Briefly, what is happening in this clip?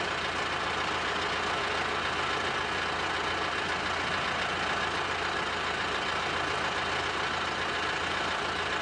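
Mahindra 8560 tractor's diesel engine running steadily under load while the front loader's hydraulics lift against a chained-down semi truck. It starts abruptly and holds loud and even throughout.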